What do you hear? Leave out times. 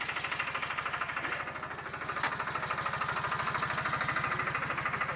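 Captain 250 DI mini tractor's diesel engine idling steadily close by.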